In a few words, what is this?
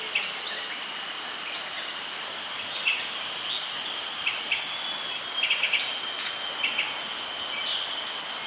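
insects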